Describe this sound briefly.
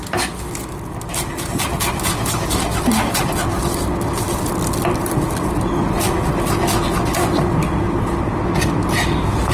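Broad-bladed kitchen knife chopping green onions on a plastic cutting board: a run of quick, irregular taps of the blade against the board, over a steady low background hum.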